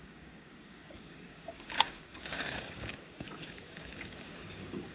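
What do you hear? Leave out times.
A baitcasting rod and reel being handled from a small boat.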